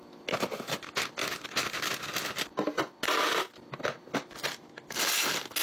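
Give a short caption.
Hands restocking kitchen containers: plastic snack bags rustling, dry food rattling into containers, and glass jars and lids clinking. These come as a busy run of short scrapes, clicks and crackles.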